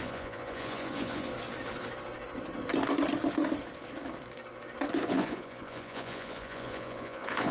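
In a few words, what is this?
ice cream maker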